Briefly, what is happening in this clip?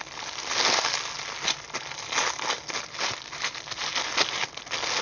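Clear plastic bag crinkling in a series of rustles as a pink tiger squishy toy sealed inside it is handled and squeezed.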